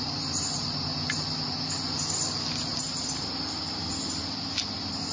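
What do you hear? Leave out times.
A steady high insect drone.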